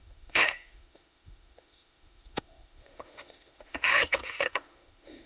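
Sharp mechanical clicks and clacks from a spring-powered SSG24 airsoft sniper rifle being fired and handled. One loud click with a short metallic ring comes about half a second in, another single click two seconds later, and a quick cluster of clicks near the end, with handling rumble underneath.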